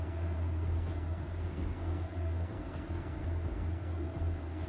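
Steady low mechanical hum, like a motor or fan running.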